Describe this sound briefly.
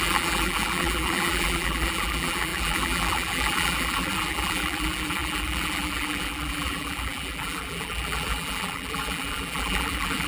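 Motorcycle engine running at cruising speed, with a steady rush of wind and road noise over the camera microphone.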